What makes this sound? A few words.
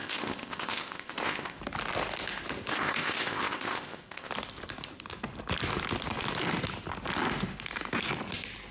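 snack bag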